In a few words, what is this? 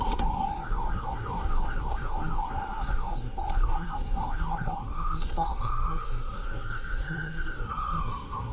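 siren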